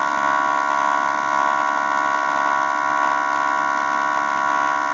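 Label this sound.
TIG welder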